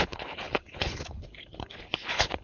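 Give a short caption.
Footsteps hurrying down steep trail steps.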